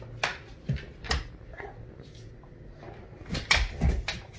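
Two big dogs scuffling over a tug toy on a hardwood floor: scattered clicks of claws and paws on the boards, with a few low knocks, bunched most thickly near the end.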